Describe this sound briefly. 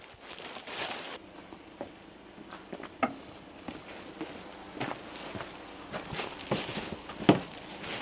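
Thin clear plastic bags rustling and crinkling as they are handled and stuffed, with many small crackles.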